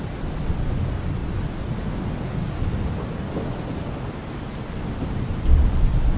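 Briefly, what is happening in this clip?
Steady rain with rolling thunder.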